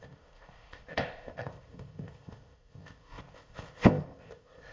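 A rigid-core DumaWall wall tile being handled and pressed into its corner track against the wall: two sharp knocks, about a second in and again about four seconds in, with faint clicks and rubbing between.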